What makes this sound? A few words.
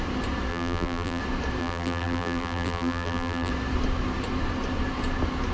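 turn signal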